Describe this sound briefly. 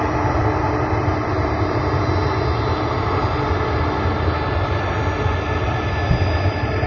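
Regional jet's engines running at high power on the runway: a steady, broad rumble with a faint steady hum through it.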